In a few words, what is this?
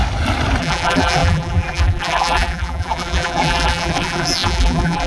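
rake in water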